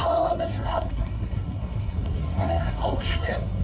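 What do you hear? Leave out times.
Fishing boat's inboard diesel engine running at a steady low drone as the boat moves slowly through the harbour.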